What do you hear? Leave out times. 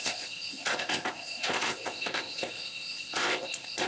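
Insects singing steadily, with a run of sharp knocks and clatters from camp cooking gear being handled and set down during dinner preparation.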